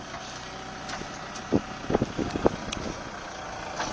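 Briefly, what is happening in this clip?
Kubota MU4501 tractor's four-cylinder diesel running steadily while pulling a mounted plough through soil, with a few sharp knocks scattered through.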